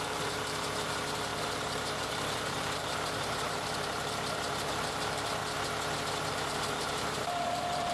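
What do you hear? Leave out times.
Pierce fire-rescue truck's diesel engine idling steadily with a constant hum.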